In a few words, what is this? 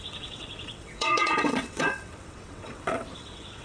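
pot lid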